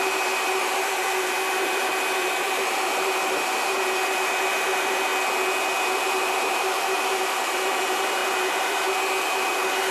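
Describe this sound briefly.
Carrier 30GT chiller running: a steady mechanical hiss and hum with a few steady whining tones, unbroken throughout.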